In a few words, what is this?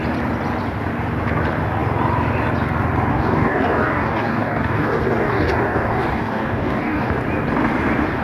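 background rumble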